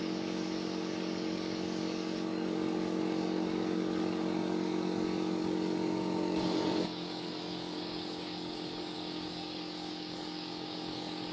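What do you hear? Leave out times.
Electric air compressor running steadily with a strong hiss of air from a spray gun spraying clear coat.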